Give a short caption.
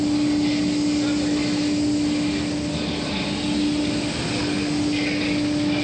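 Spray-booth machinery running with a loud, steady hum and a constant droning tone, with short bursts of higher hiss now and then.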